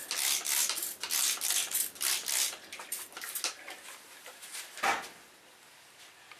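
Trigger spray bottle squirting water onto bare concrete: a quick run of short hissing squirts, about three a second, stopping about two and a half seconds in. A single soft thump follows a couple of seconds later.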